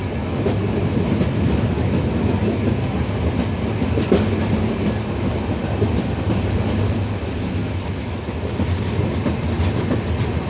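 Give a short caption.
Express passenger train's coaches running over the track, heard from an open door: a steady rumble of wheels on rail with occasional sharp clicks.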